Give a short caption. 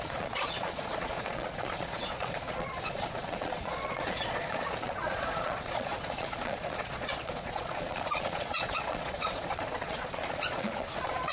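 A flock of caged laying hens clucking steadily.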